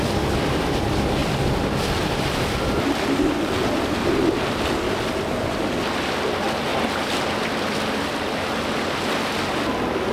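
Inflatable dinghy underway at speed: its outboard motor running under a steady rush of water along the hull and wind on the microphone.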